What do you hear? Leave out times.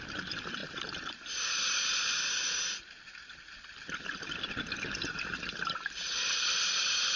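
Scuba diver breathing through a demand regulator, recorded underwater.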